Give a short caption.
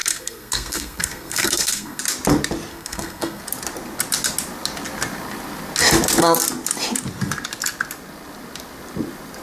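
A small tool clicking and scraping against the plastic forearm panel of a Transformers Masterpiece Optimus Prime figure as the panel is pried open: irregular sharp clicks and taps throughout.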